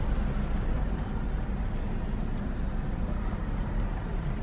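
Steady low rumble of a car's engine and tyres on the road, heard from inside the cabin of the moving car.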